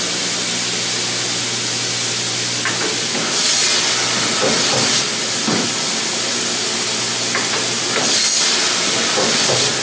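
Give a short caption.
Weinig OptiCut optimizing crosscut saw working a board after being started: a steady machine hum.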